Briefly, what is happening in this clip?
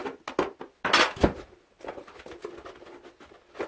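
Parts of a Honda CR250R's plastic airbox being handled on a workbench: irregular knocks, clatter and scraping as pieces are moved and set down.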